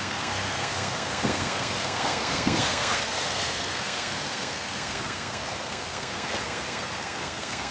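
Steady outdoor hiss of wind and rain, with brief low gusts of wind on the microphone about one and a half and two and a half seconds in.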